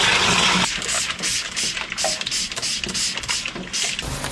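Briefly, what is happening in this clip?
Kitchen tap running into a stainless steel sink while dishes are washed.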